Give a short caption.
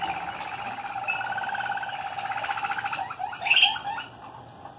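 Malinois Waterslager canaries singing in their show cages: a held note.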